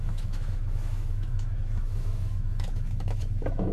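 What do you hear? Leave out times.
Steady low hum of the ferry's onboard machinery inside a small ship's cabin.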